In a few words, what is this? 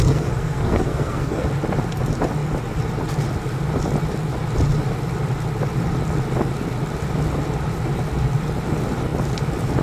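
wind noise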